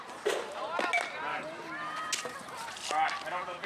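Baseball bat hitting a tossed ball about half a second in, followed by a few more sharp knocks, with voices talking in the background.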